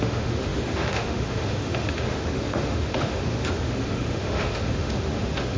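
Spatula stirring thick slime in a plastic bowl: irregular short clicks and taps, roughly one or two a second, over a steady low background hum.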